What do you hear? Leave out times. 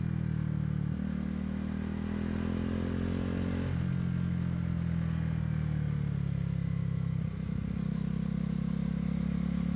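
KTM Duke 390's single-cylinder engine through an Akrapovič racing-line exhaust, under way: the pitch climbs as the bike pulls and drops sharply at several gear changes, about half a dozen times.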